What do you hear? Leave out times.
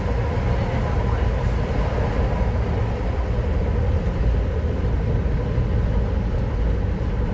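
Steady road and engine rumble heard from inside a Ford Transit camper van cruising on a freeway.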